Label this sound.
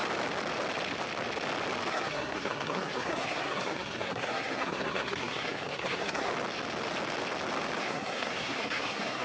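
wind noise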